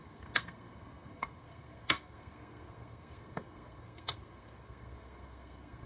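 Sharp clicks and knocks of the backrest's metal arms and hardware being handled and fitted together on a workbench: about five separate clicks over a few seconds, the loudest a little past one and a half seconds in, over a low steady hum.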